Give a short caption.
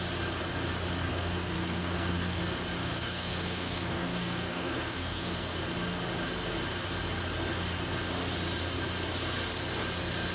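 Gas heating torch flame hissing steadily against a steel driveshaft tube, heating its high spot to pull the runout straight.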